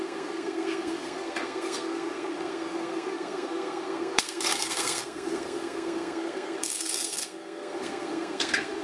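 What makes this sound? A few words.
power tool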